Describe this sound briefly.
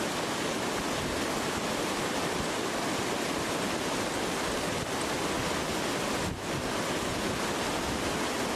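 Large glacial meltwater river rushing and churning over boulders: a loud, steady wash of water noise.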